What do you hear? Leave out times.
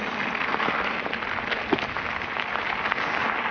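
Rolling noise of an e-mountain bike's tyres crunching over a rough 4WD track on a climb, with scattered clicks and knocks from the bike rattling over the bumps.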